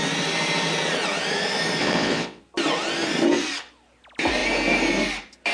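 Cordless drill with a 1/4-inch bit drilling up through a snowmobile's bottom pan, run in four bursts: a long one of about three seconds, then three shorter ones. Its whine dips in pitch as the bit bites, with a knock about three and a half seconds in.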